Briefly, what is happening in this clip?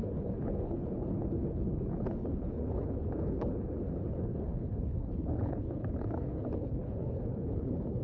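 Steady low rushing roar of a waterfall close at hand, with scattered light knocks and scrapes as the climber handles the rope and rock.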